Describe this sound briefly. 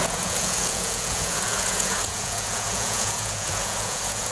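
Tap water running into a stainless steel sink and splashing onto papaya leaves being rinsed by hand in a plastic colander.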